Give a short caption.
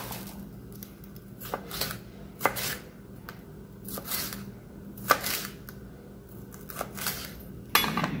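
Kitchen knife cutting through a red bell pepper and knocking on a plastic cutting board: faint, irregular crisp cuts and taps, with short scraping between them.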